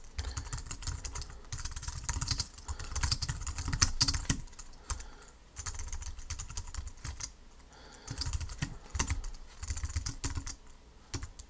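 Typing on a computer keyboard: irregular runs of keystrokes broken by a few short pauses.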